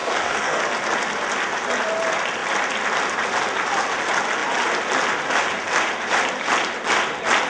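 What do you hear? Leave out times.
Large audience applauding.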